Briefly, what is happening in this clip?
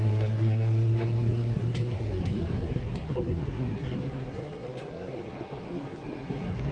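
Streetcar running along its track, heard from on board: a steady low motor hum that shifts in pitch.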